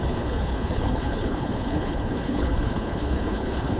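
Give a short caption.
The TBM 850's Pratt & Whitney PT6A turboprop and its MT propeller running steadily, heard from inside the cockpit: a constant dense rumble with a steady high turbine whine over it.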